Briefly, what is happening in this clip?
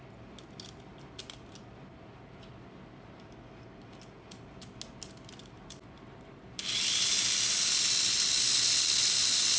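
Sharp clicks and taps of AA batteries being fitted into a Tamiya Mini 4WD chassis and the chassis being closed.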